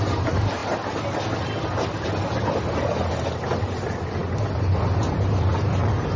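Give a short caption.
Steady low rumble of vehicle engines running, under a haze of outdoor background noise, with a few faint clicks.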